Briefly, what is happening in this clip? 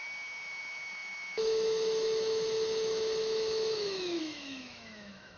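Stihl SEA 20 cordless handheld vacuum motor running steadily with a high whine.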